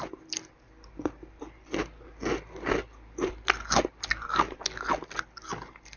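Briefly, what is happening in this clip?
Crunching and chewing of Mang Juan chicharron snack: crisp pieces bitten and chewed in many sharp, irregular crackles, with short pauses between mouthfuls.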